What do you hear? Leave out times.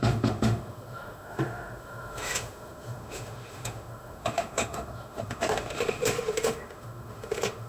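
Wooden spoon knocking against a stainless steel pressure cooker pot, and the metal clatter of the cooker's lid being handled and fitted, heard as scattered sharp clanks and knocks.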